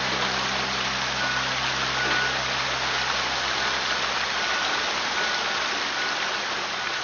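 Water from a tiered fountain pouring and splashing in a steady rush, with faint short beeps repeating from about a second in.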